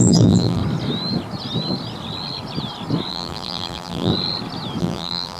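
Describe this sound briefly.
Songbird singing.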